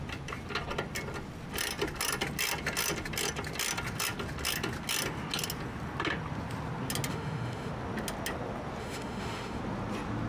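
Ratchet wrench clicking as it tightens the lower slide bolt on a 2007 Chevy Suburban's new rear brake caliper. A quick, even run of clicks at about three a second, then a few scattered clicks before it stops.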